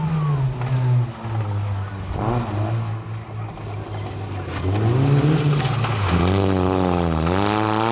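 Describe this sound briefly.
Fiat 126p's small two-cylinder engine revved hard and backed off again and again as the car is thrown round a loose gravel course.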